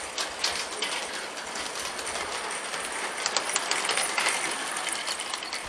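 A model train running on a layout track, its wheels making a quick, steady patter of small clicks. A low rumble comes in right at the end.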